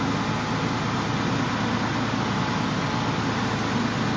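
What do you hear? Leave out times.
Heavy-haul truck's diesel engine running steadily under the rig as it moves slowly, a constant low hum with no change in pitch.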